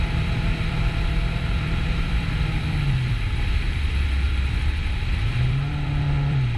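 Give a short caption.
Kawasaki Ninja 650's parallel-twin engine running at a steady cruise under heavy wind rush.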